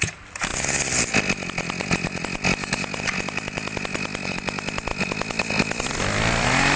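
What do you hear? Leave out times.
Shingu 323 chainsaw's 32cc two-stroke engine idling.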